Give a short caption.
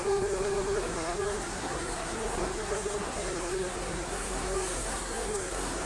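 Dog-wash station's handheld spray nozzle running water over a German Shepherd's wet fur, with the station's pump giving a steady hum underneath.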